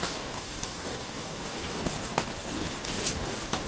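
Close handling noise as an ice-fishing spinning rod and reel are worked: a steady low rumble of clothing and gear rustle with a few sharp clicks.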